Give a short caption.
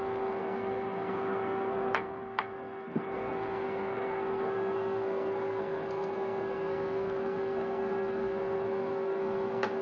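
Steady machine hum with one constant mid-pitched tone, over which a hex key clicks sharply against a knurling tool holder in a CNC lathe's turret as it is tightened and adjusted.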